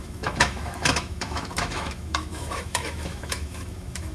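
Irregular clicks and knocks of a utensil and a nonstick frying pan being handled on the stove as a thin pancake cooks: the pan shifting on the burner and the utensil tapping and scraping in the pan, over a steady low hum.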